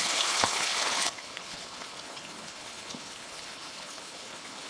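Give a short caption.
Marinated chicken pieces deep-frying in hot oil in an iron kadai.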